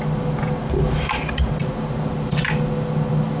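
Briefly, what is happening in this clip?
Scattered clicks of a computer mouse and keyboard, about a dozen, several in quick pairs, over a faint steady electrical hum.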